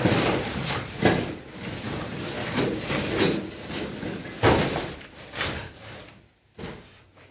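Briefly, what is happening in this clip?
Demolition rubble being loaded into woven plastic sacks.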